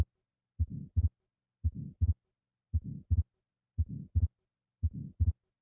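Heart sounds of an atrial septal defect, repeating about once a second: a first heart sound, a soft systolic murmur, then a split second heart sound whose two parts come close together. The murmur comes from increased flow across the pulmonic valve, and the split is the fixed splitting of the second heart sound, caused by late closure of the pulmonic valve.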